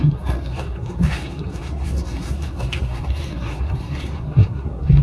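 Close-up chewing of crunchy food, orange chicken with water chestnuts, with a few short soft clicks and taps, the loudest a little after five seconds in.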